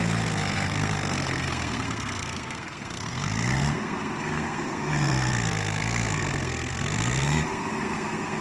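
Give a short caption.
Diesel engines of a farm tractor and a backhoe loader working a loaded trailer out of deep mud.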